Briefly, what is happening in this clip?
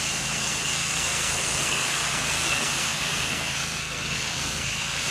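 Pressure washer running steadily, its engine drone under the loud hiss of the high-pressure water jet from the wand blasting grime off concrete.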